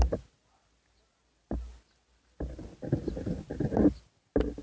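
A dog barking in short, loud bursts: a bark at the start, another about a second and a half later, a longer run of barks in the middle, and one more near the end.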